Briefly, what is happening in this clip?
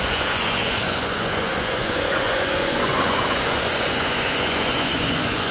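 Urban street traffic noise.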